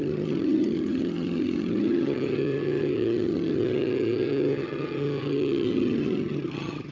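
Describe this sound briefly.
Apollo RFZ 125cc pit bike's single-cylinder four-stroke engine revving up and down in several swells as it is ridden over rough trail.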